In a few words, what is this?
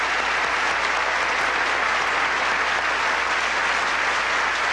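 audience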